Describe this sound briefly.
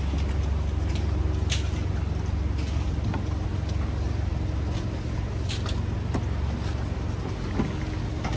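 Fishing boat's engine running steadily with a deep drone, with scattered short knocks and clatters over it.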